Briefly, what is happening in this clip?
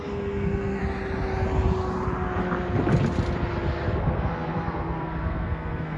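A car drives over the railroad crossing.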